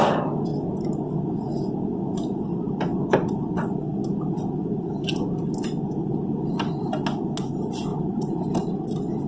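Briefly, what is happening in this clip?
Light metallic clicks and knocks as a replacement alternator is worked into its mount in the engine bay of a 2007 Honda Odyssey.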